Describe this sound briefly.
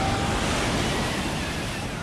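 Surf breaking against rocks and pier pilings in a steady rushing wash.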